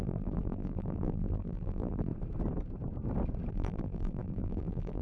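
Wind buffeting the microphone of a bike-mounted camera while cycling at about 15 mph, a steady low rumble with road noise. Scattered small clicks run through it.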